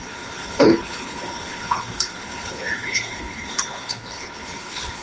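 Chopsticks and a spoon knocking and clinking against a ceramic soup bowl while eating noodles: one sharp knock about a second in, then a few lighter ticks.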